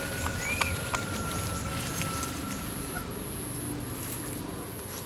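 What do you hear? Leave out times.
Hand-gathering eggs from a nest of dry fibre: rustling and light clicks as the eggs are picked up.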